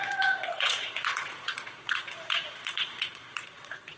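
A short high tone that slides slightly downward, followed by a scattering of irregular sharp clicks and taps, about a dozen over a few seconds.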